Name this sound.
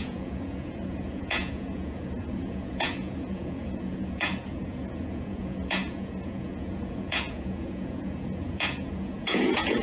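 metronome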